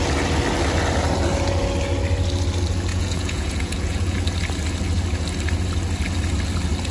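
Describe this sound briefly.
Above-ground pool sand filter pump running on its waste setting to drain pool water: a steady motor hum with water rushing and pouring from the discharge hose onto grass.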